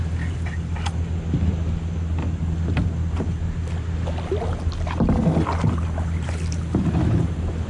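Kayak paddle strokes: the blade dips and splashes in the water, with drips and small knocks against the hull. They are loudest about five seconds in and again about six and a half seconds in, over a steady low hum.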